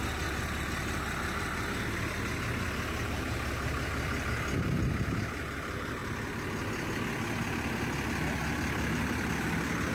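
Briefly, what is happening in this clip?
Engine of an asphalt tank truck running steadily at idle, a continuous low hum.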